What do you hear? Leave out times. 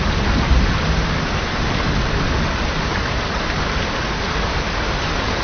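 Steady heavy rain.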